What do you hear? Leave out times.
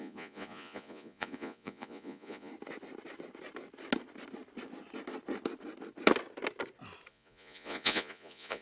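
Thin plastic bottle crinkling and crackling as a curved knife blade cuts and scrapes through it.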